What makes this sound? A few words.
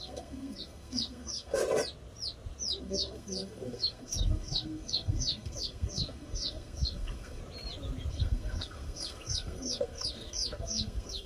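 bird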